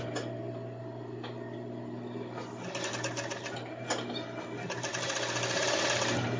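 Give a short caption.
Industrial sewing machine stitching binding tape onto the edge of a swimsuit top.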